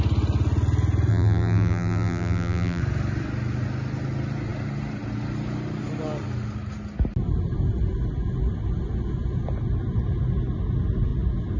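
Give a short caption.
Vehicle engines with men's voices: a military truck's engine rumbling steadily as it idles among a group of men talking.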